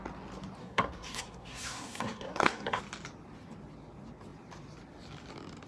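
Pages of a hardcover picture book being handled and turned: a few soft paper rustles and taps between about a half and three seconds in, the sharpest a tap about two and a half seconds in.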